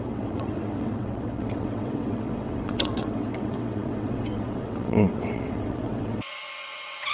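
Light metal clicks and scrapes of small parts being worked by hand, as a C-shaped retainer clip is fitted into its groove in a 1940 Dodge lever arm shock absorber, over a steady low shop hum. A few isolated clicks come in the first half; after an abrupt change in the background about two-thirds of the way in, the clicks and scrapes come sharper and closer together.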